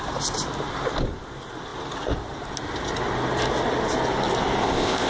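Outdoor street noise with traffic running steadily, broken by two sharp knocks about a second apart; the noise grows a little louder after them.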